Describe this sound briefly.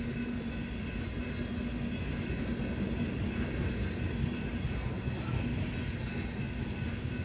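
A coal train of loaded and empty freight cars rolling steadily past: a continuous rumble of steel wheels on rail with a constant low hum, holding level the whole time.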